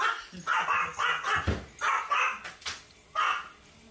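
Yorkshire terrier barking in a quick series of high-pitched yaps, dying down near the end.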